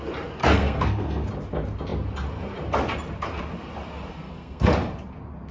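A door being shut with a sharp knock about half a second in, then smaller knocks and handling, and another sharp knock near the end.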